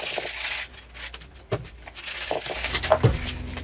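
A primed 3D-printed armor piece being handled and sanded by hand: a short burst of rubbing near the start, then scattered light knocks and scrapes.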